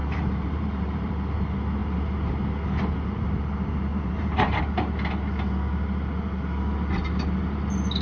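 Komatsu crawler excavator's diesel engine running steadily as the boom and bucket are raised, with a few short clicks and knocks over the engine drone.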